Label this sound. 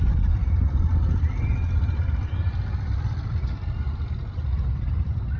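ambient noise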